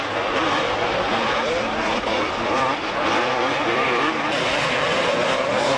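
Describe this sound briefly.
Several 250cc two-stroke motocross bikes racing, their engines revving up and down as the riders climb and corner.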